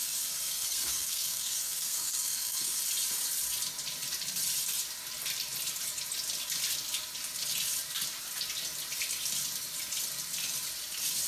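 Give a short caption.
Kitchen tap running into a sink as beet greens are rinsed under it to wash off mud, a steady hiss and splash with a few light knocks.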